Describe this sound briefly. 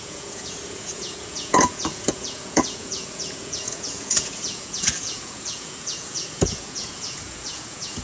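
Peeled wooden logs knocking against one another as they are set into a log wall: scattered single knocks.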